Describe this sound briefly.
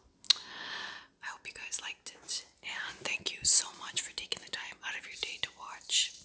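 Close whispering, broken up by quick, sharp clicks of long fingernails tapping on decorations.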